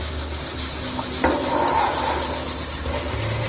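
Soft cloth scrubbing dry baking soda and toothpaste on a porcelain bathtub: a faint, steady rubbing hiss, with one light tick about one and a half seconds in.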